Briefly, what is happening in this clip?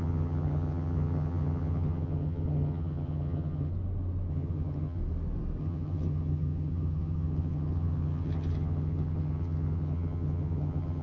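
Fiat Seicento Sporting's 1108cc four-cylinder petrol engine running steadily under way, with a low engine hum and road noise.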